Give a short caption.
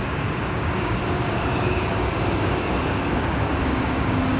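Deutsche Bahn ICE high-speed trains running along the tracks, with a steady rumble of wheels on rail and thin, high wheel squeals now and then.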